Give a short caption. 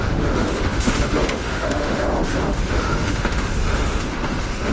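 Mountain bike ridden hard down a rough enduro trail: tyres and frame clattering over dirt and rock in a dense run of knocks, under a constant rush of wind on the microphone.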